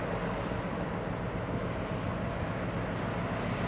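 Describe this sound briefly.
Diesel train running through the station, its engine hum growing steadily louder as it approaches.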